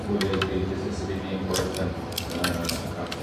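Small plastic clicks and snaps of Gundam model kit parts being handled and the legs pressed into place, several sharp clicks spread through, one louder near the middle.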